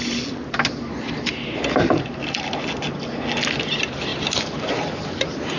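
Scattered small clicks and knocks from a spinning rod and reel being handled on a boat, with one louder thump about two seconds in.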